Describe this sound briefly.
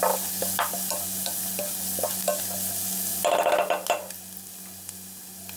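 Chopped garlic and sliced onion sizzling in oil in a nonstick pan, with frequent light clicks and scrapes of a wooden spatula stirring them.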